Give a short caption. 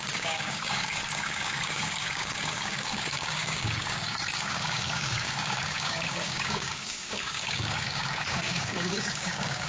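Water running steadily from a kitchen tap into a stainless steel sink, splashing over a hedgehog held under the stream.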